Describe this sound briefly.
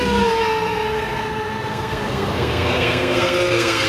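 Racing motorcycle engines going by at high revs, their pitch gliding down as each passes, one after another.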